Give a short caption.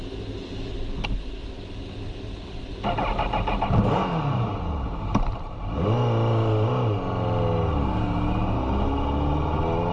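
Honda CBR1000RR Fireblade superbike's inline-four engine idling.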